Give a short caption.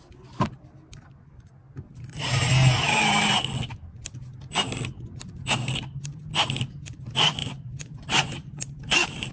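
A few handling clicks.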